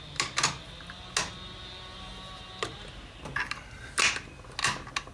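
Sharp metallic clicks, about nine of them at uneven intervals, from a rebuilt Honda B-series five-speed manual transaxle as its shift shaft is worked through the gears on the bench. The loudest clicks come near the end.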